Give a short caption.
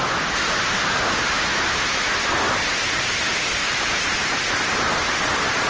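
Steady, loud wind roar over an onboard camera microphone riding at speed, with no engine note standing out.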